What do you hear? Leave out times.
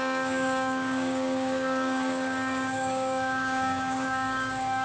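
CNC milling machine's spindle running with its cutter milling a metal plate: a steady whine of several tones over the rasp of the cut.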